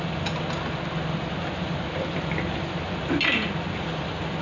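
Chicken and spices frying in a karahi with a steady sizzle, and a metal spoon clinks once against the pan about three and a half seconds in.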